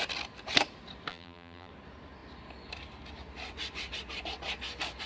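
A hand tool scraping and rubbing on the plastic cable-entry ports of a fiber-optic splice closure, trimming them open, in short irregular strokes. A sharp click comes about a second in, the scraping eases for a moment, then picks up again as a run of quick strokes.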